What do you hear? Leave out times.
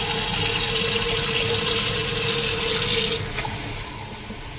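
Steady rush of running water.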